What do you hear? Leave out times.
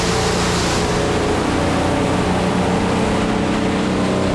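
Twin Suzuki outboard motors running steadily at speed, their engine drone over a continuous rush of wake water and wind as the boat planes.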